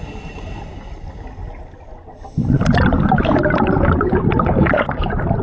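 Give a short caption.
Scuba regulator exhaust bubbles heard underwater.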